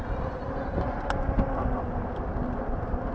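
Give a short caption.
Wind rushing over the microphone and tyre rumble from a Lankeleisi X3000 1000 W e-bike riding on a paved path, with a faint steady hum and a few small clicks and rattles.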